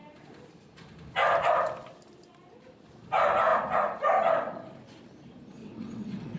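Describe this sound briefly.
Dogs barking in repeated short bursts.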